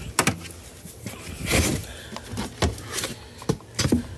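Handling noises: a handful of separate knocks and thuds as the carpeted trunk floor panel is lifted and the battery tester's clamp leads are moved over the battery.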